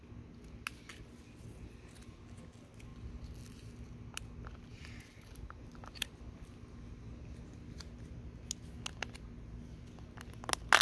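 A Kinder Surprise chocolate egg being unwrapped and opened by hand: scattered foil crinkles and small clicks and cracks, with a louder burst of clicks and crackling near the end. A steady low hum runs underneath.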